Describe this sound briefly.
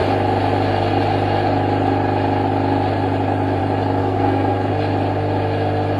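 Krups Virtuoso XP442C espresso machine's 15-bar pump running steadily with a hum while it pulls espresso through a two-spout portafilter into two glasses.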